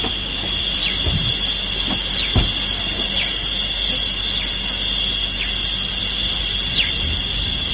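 Natural outdoor ambience: a steady, high-pitched insect drone, with a bird giving short falling calls every second or so, and a single low thump about two seconds in.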